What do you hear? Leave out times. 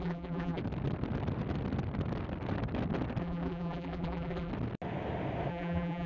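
Strong storm wind buffeting the microphone.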